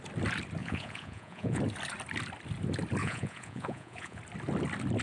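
Water splashing and slapping against a small wooden outrigger canoe as it is paddled, in irregular bursts with a few light knocks, plus some wind on the microphone.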